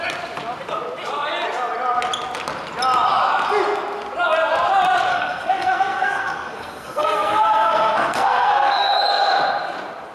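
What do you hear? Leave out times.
Several men's voices talking and calling out, echoing in a large sports hall, with scattered sharp knocks.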